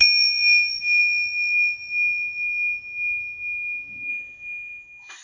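A single struck bell chime: one sharp strike, then a high, pure ringing tone that pulses gently as it slowly fades, cut off near the end.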